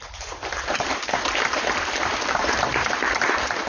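Audience applause: a few scattered claps that swell within about a second into full, steady clapping from the crowd.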